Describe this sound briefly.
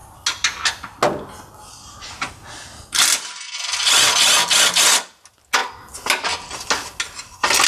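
Cordless impact driver running in short bursts to loosen the two 13 mm bolts on the downpipe's mounting bracket, with sharp metallic clicks and clinks between the bursts.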